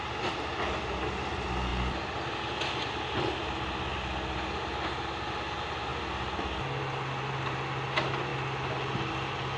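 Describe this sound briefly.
Diesel engine of a JCB tracked excavator running steadily while it digs.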